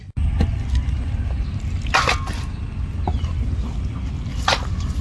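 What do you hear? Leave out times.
Meat cleaver chopping raw duck on a wooden chopping board.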